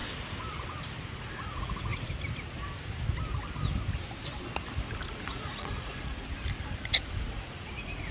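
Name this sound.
water splash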